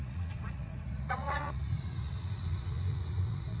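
Race car engines on the oval, a steady low drone, with a short snatch of a voice a little over a second in.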